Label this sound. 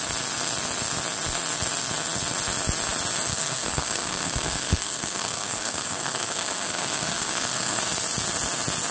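MIG welder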